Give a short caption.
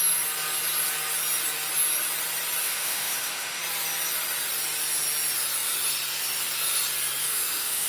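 Electric angle grinder running against a thick steel plate, grinding its edges and corners round. The grinding is steady over a constant motor hum.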